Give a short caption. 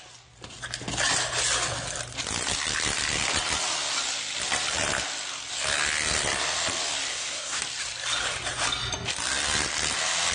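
Milwaukee 1-1/8 in. SDS-Plus rotary hammer driving a 4 in. wide floor-scraper chisel, hammering and scraping as it breaks ceramic floor tile and thin-set off concrete.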